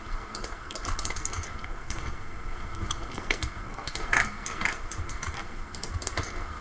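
Computer keyboard keys tapped irregularly, a run of separate clicks from Blender shortcut keys being pressed, over a faint steady high-pitched hum.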